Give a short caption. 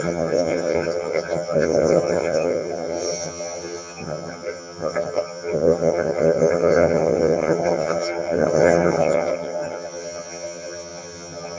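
Scuba diver breathing through a regulator underwater.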